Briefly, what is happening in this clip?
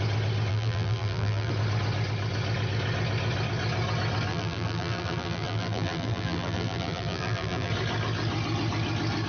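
1955 Pontiac truck's engine running steadily under way, heard from inside the cab as a strong, even low hum.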